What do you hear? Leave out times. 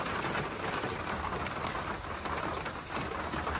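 Steady rain falling on surfaces, an even hiss of many close drops.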